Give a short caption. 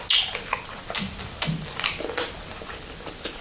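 A person chewing food close to the microphone, with many short sharp mouth clicks and smacks throughout.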